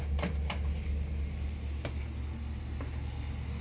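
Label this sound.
bus engine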